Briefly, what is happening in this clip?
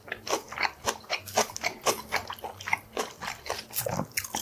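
Close-miked chewing of fresh napa cabbage kimchi wrapped around boiled pork belly (bossam): a dense, irregular run of crisp crunches as the raw cabbage leaves are bitten and chewed.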